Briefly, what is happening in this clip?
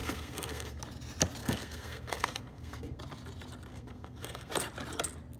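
Small cardboard ammunition boxes being handled and one torn open: rustling and tearing of cardboard, with frequent sharp knocks and clicks as the boxes are moved.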